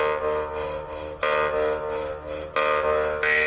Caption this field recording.
Jew's Harp in the little church of Biville, Zoom H6 + 4 microphones...